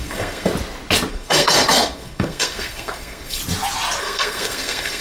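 Crockery and cutlery clattering in a kitchen sink during washing-up, with the loudest burst of clinks about one and a half seconds in. Water runs in the sink in the later part.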